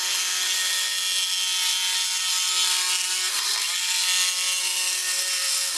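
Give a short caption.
Jigsaw with a fine blade cutting a curved line through a masonite sheet: the motor whines steadily while the blade rasps through the board.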